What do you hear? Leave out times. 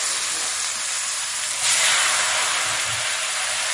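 Seasoned chicken pieces going into a pot of hot oil where curry powder, garlic and pepper have been browned.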